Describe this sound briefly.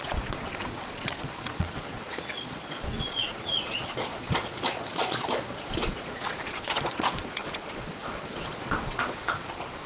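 A small pet moving about and playing, making scattered light taps and knocks.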